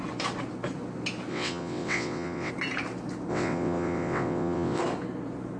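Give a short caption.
Pizza wheel cutter rolling and scraping across a metal pizza pan, its blade clicking against the metal at irregular moments. One sharp clack.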